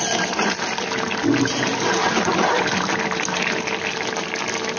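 Chicken and potato curry simmering and sizzling in a kadai, a steady hiss, with a spatula stirring through the thick gravy.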